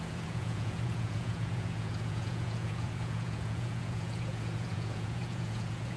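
Heavy rain falling steadily, with a steady low hum running underneath it.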